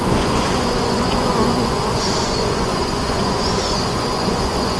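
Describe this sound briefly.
Honey bees buzzing in a steady, dense hum around an open hive and the frames of bees held above it.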